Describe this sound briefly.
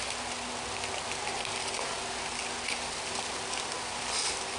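Scattered light clicks and crinkles of plastic-wrapped wafer packets being pushed into a box by hand.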